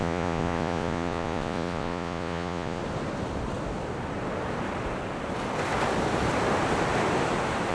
塘後沙灘, Beigan Township - In the beach
Sound wave, In the beach
Zoom H6 +Rode NT4